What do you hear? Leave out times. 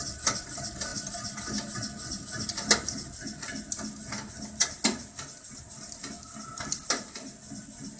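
Small Stirling engine stove fan running: a steady mechanical whirr with a high hiss, and scattered sharp clicks.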